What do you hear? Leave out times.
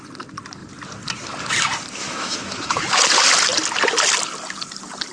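Water splashing and lapping at the side of a kayak while a hooked fish is fought on a bent rod.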